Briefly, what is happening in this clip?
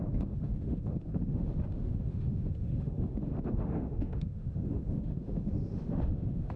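American bison herd running in a stampede.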